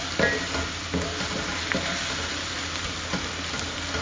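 Chopped onion and garlic sizzling steadily in oil in a nonstick pan over medium heat, with a wooden spatula scraping and tapping the pan bottom in short strokes as it is stirred. This is the sauté stage, frying the garlic until its aroma comes out.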